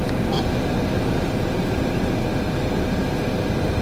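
Steady low rumble and faint hiss of background noise inside a car, with a few faint ticks.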